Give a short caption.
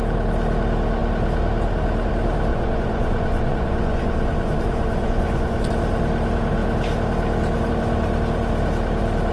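Skid steer's engine running.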